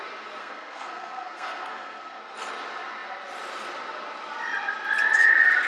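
Bench scrapers scraping on a marble slab as candy-studded dough is folded, a few scrapes about a second apart, over a steady high-pitched hum. About four and a half seconds in, a high squeal rising slightly in pitch lasts about a second and is the loudest sound.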